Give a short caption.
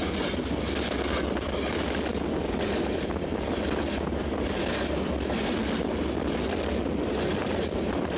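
Freight train of covered hopper cars rolling past: steel wheels on rail, a loud steady rumble with a continual run of sharp clicks.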